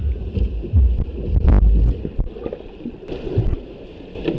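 Muffled underwater sound of a swimmer stroking past, with uneven low rumbling surges, a few clicks and bubbling. About four and a half seconds in it cuts to a steady hiss above the water.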